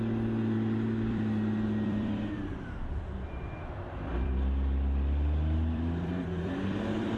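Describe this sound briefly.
Hydrema 922C articulated dump truck's diesel engine pulling the machine through deep mud, its revs dropping and climbing again several times.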